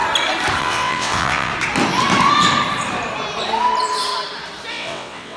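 A basketball bouncing on a gym's wooden floor during a game, mixed with shouting voices from players and spectators, in the echo of a large gym.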